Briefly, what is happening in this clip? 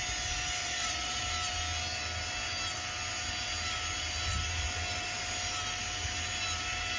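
Jeweller's rotary handpiece with a small burr running with a steady whine while cutting a textured pattern into gold chain links.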